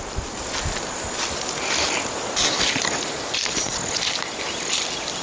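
Footsteps through dry fallen leaves: an uneven series of rustles and crackles as someone walks.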